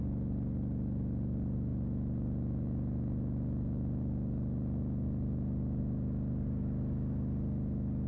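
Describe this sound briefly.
Triumph Scrambler 1200 XC's 1200 cc parallel-twin engine under way.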